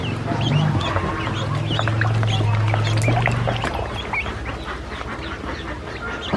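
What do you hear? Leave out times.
Many ducklings peeping, a steady stream of short high calls, with scattered sharp clicks.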